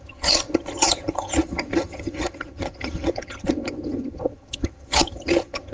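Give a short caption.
Raw celery sticks being bitten and chewed close to the microphone: a steady run of wet, crisp crunches with a few sharper snaps.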